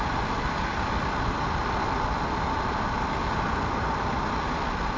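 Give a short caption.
Steady road noise of a car driving at highway speed: tyre roar on asphalt and engine hum, heard from inside the cabin.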